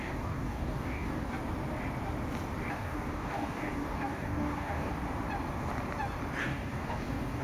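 Short bird calls repeating at a steady pace, a little under one a second, over a steady low background rumble; the calls are typical of distant waterfowl in a wetland.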